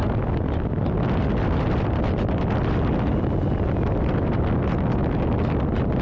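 Loud, steady wind rush from airflow buffeting the onboard camera's microphone on a Volantex Ranger 1600 RC plane in flight.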